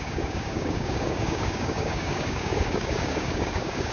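Steady rush of churning water and wind along the hull of the KM Kirana VII passenger ship under way, with a low rumble underneath.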